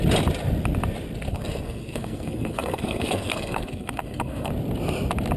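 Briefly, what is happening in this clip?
Downhill mountain bike descending a rough dry dirt trail: tyres rumbling over dirt, roots and rocks, with constant rattling and knocking from the bike over the bumps and a heavy low rush of air on the camera microphone.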